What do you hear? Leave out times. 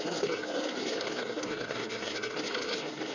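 Canadair CL-215's twin Pratt & Whitney R-2800 radial piston engines running at low taxi power, a steady, rough propeller-plane rumble.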